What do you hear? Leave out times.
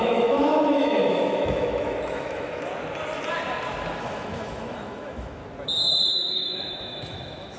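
Voices calling out in a large echoing sports hall.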